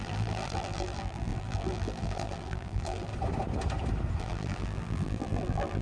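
Heavy-equipment diesel engine running steadily, with scattered short clanks.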